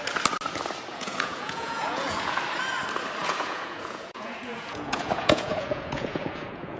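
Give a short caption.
Pickleball rally in a large indoor hall: sharp pops of paddles striking the plastic ball and the ball bouncing on the court.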